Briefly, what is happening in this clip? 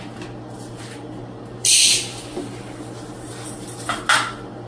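Kitchen handling sounds.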